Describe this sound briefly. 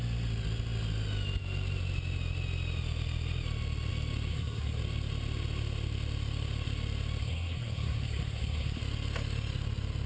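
BMW motorcycle engine heard from a camera mounted on the bike, running steadily with a low rumble.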